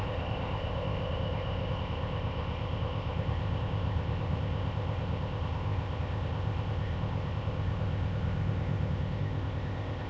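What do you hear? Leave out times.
Caterpillar C15 diesel of a Peterbilt 379 semi running steadily at low engine speed.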